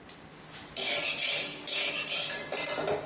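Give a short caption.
Metal kitchenware clattering.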